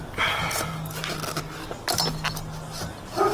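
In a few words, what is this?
dog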